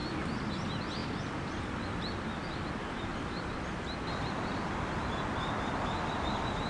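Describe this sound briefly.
Small birds chirping.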